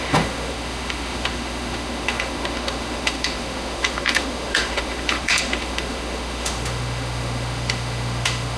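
Silicone spatula stirring thick banana bread batter and scraping it from a glass mixing bowl into a foil loaf pan: scattered light clicks and taps, faint over a steady low hum. A second low hum comes in about six and a half seconds in.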